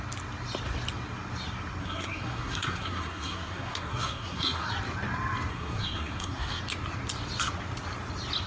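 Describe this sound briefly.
Birds chirping and calling over a steady low hum.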